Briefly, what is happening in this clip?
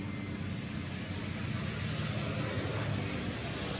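A steady low engine hum over a noisy rush, like a motor vehicle running nearby, holding level throughout with no clear rise or fall.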